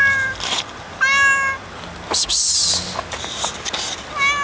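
A starving, very skinny stray cat meowing three times, short high-pitched meows as it begs for food. A short burst of hissing noise falls between the second and third meow.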